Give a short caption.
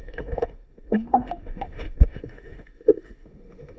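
Irregular clicks, knocks and scrapes heard underwater as a thin fishing rod works among submerged sticks and gravel around a river prawn.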